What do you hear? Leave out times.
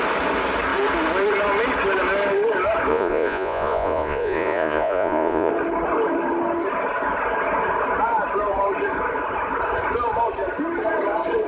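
Garbled, overlapping voices from several CB radio stations transmitting at once over the radio's static hiss.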